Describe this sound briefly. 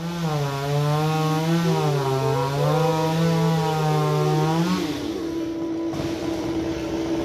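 Two-stroke chainsaw running at high revs while cutting into a tree's wood, its pitch wavering as the chain bites. It runs in three long stretches with short gaps between them.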